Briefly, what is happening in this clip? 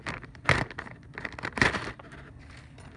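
Small metal parts clinking and rustling as they are handled on a workbench.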